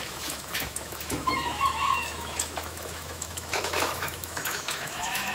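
Sheep bleating: one wavering call about one and a half seconds in and a fainter one near the end, with a few light knocks in between.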